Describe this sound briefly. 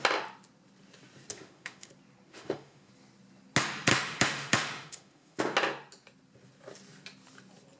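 Rubber hammer striking a narrow slotted screwdriver set on a euro cylinder's factory-crimped circlip, to cut a slot in the clip. Sharp knocks come in quick runs of two to five blows.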